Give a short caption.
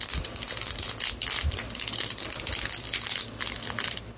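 Clear plastic packet around a small toy sticker being torn open and crinkled by hand.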